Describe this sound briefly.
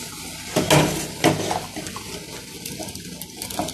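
Puris deep-frying in hot oil in a kadhai: a steady sizzle.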